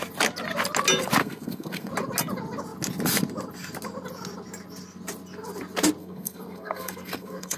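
Scattered metallic clicks and clinks from hand work on a car's front suspension, driveshaft and brake caliper assembly, with two sharper knocks, one partway through and one near the end.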